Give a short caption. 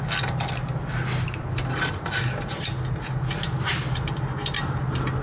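3/8-inch-drive hand ratchet with a 12 mm socket on an extension working a bolt: scattered ratchet clicks and metal clinks, over a steady low hum.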